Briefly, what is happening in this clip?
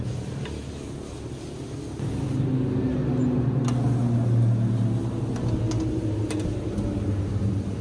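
A motor running with a low steady hum.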